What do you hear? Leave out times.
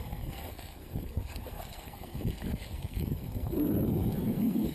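Double-bladed kayak paddle strokes splashing water on alternate sides of the kayak, with wind buffeting the microphone.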